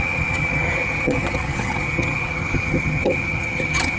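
Scattered soft thumps and knocks of a person moving stealthily over the ground and handling gear in the dark, the loudest about three seconds in, over a steady high-pitched whine and hiss. Near the end a quick run of sharp clicks begins.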